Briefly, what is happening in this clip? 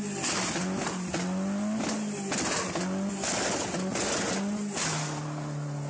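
A small hatchback's engine revving through a modified exhaust: a low idle, one quick blip.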